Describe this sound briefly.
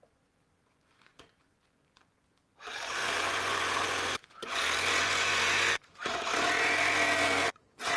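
Reciprocating saw with a metal-cutting blade cutting into the braided steel bead of a car tire on an aluminium rim.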